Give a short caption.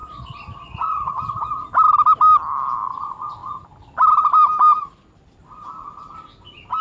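Zebra dove (perkutut) cooing.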